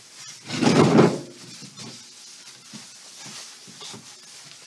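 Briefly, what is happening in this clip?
Cloth rag rubbing over a wooden chair frame, wiping off the excess mahogany oil-stain glaze before it dries, with scattered light knocks and clicks.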